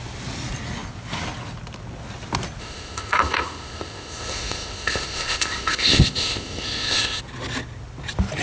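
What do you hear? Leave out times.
Handling noises of hands working with small hardware under a car's dashboard: scattered scrapes and knocks.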